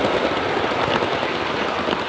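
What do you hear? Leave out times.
OO gauge model train, a locomotive hauling Bachmann Mk1 coaches, running past on the track: the whir of the motor and the rattle of wheels on rail.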